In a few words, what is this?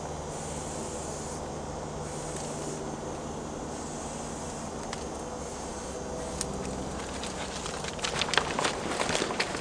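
spray can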